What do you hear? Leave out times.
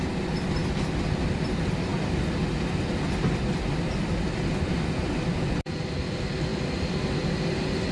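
Cabin noise of an Airbus A320-232's IAE V2500 turbofan engines at taxi power as the airliner taxis onto the runway: a steady hum with a few held tones over a constant rushing noise.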